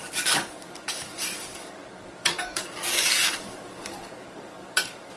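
Metal putty knife scraping through and breaking up dry, flaky freeze-dried milk on a metal freeze-dryer tray: several scraping strokes about a second apart, with two sharp clicks.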